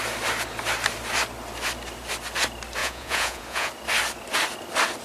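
A foam applicator pad rubbed in circular motions over a recliner's leather-look upholstery, working in recoloring balm: a faint, even swishing, about three strokes a second.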